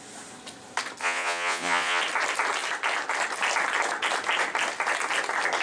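An audience applauding: many hands clapping together, starting suddenly about half a second in and stopping abruptly near the end.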